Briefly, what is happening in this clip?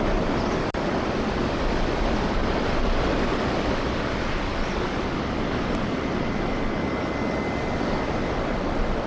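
Surf washing onto the shore in surging waves, with wind buffeting the microphone.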